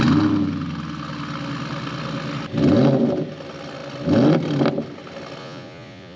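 Audi S5's 4.2-litre V8 starting up with a flare of revs that settles, then blipped twice, about two and a half and four seconds in, each a short rise in pitch, before dropping back to a steady idle.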